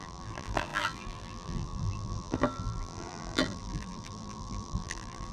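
Steady outdoor insect drone, with a few brief sharp chirps about a half, two and a half and three and a half seconds in, over a low rumble of wind on the microphone.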